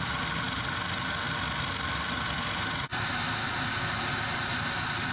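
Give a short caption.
Electric food processor motor running steadily under load, blending chopped tomatoes, onion, chili and ginger into a paste.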